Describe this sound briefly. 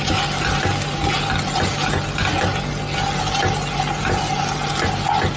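Strips of taro root (arbi) sizzling in a nonstick kadai while a spatula stirs and tosses them, giving repeated scrapes and taps against the pan over a steady frying hiss.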